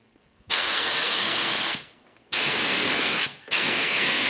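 Compressed-air gravity-feed spray gun spraying thinned two-component polyurethane lacquer: three hissing bursts of about a second each, the first starting about half a second in.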